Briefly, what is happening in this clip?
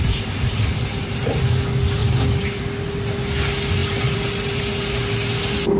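Air fryer running with a steady fan hum and a light sizzling hiss.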